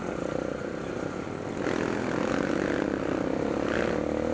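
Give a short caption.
Kawasaki KLX dirt bike's single-cylinder four-stroke engine running at low speed, the throttle opening and easing off in turns, with a few sharp knocks as the bike jolts over ruts.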